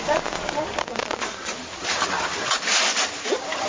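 Rustling and clicking close to the microphone, like cloth brushing against the camera, with one sharp crack about two and three-quarter seconds in and a brief hiss after it. A single Russian word is spoken faintly.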